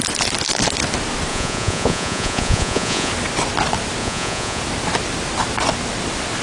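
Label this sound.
card pack wrapper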